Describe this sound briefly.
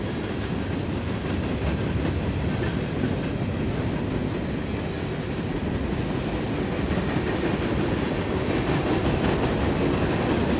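Heavy freight train's cars rolling past close by.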